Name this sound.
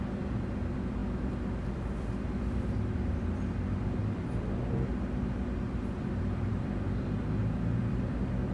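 bus engine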